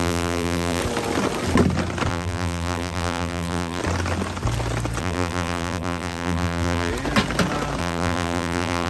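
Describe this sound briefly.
Steady heavy rain coming down.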